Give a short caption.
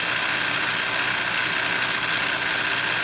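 Royal industrial sewing machine stitching free-motion embroidery.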